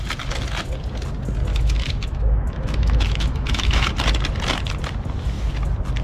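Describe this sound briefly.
Small paper tobacco packets being handled, cut open with scissors and emptied, a dense run of irregular paper crinkling and crackling. A steady low rumble runs underneath.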